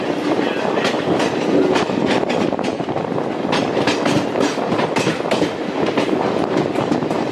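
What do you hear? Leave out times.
Indian Railways express coaches running on the rails, heard from an open coach door: a steady rumble with the wheels clicking irregularly over rail joints and points, the clicks bunching in places.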